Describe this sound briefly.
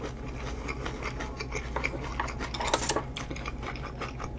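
Eating sounds close to the microphone: cutlery clicking against a dish, with chewing.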